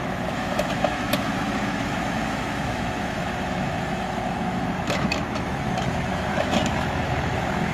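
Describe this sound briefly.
Kubota U35 mini excavator's diesel engine running steadily while it works, with a few short clicks or clanks here and there.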